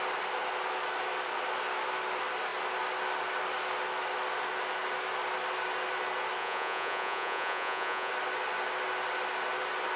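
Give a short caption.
A steady mechanical hum and hiss, like fan noise, with several faint steady high tones running through it and no change at all.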